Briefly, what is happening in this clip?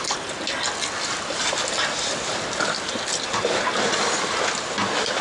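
Children eating rice with their hands from steel plates: scattered small clicks and scrapes of fingers and rice on the plates, with chewing.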